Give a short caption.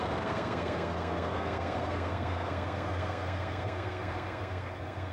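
Diesel engines of an FS ALn 668 railcar running under power as it pulls away, a steady low drone that fades gradually into the distance.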